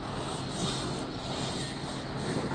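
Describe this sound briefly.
Sawmill machinery running loudly: a steady low hum from the conveyor line with irregular knocks and clatter scattered through it.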